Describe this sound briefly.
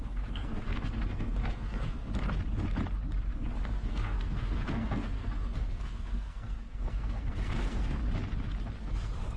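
Wind rumbling on the camera microphone of a mountain bike riding a dirt forest trail, with tyres running over dirt and dry leaves and frequent knocks and rattles from the bike over bumps.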